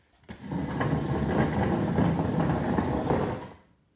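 Wooden stool dragged across a tiled floor, a rough scraping that lasts about three seconds and then stops.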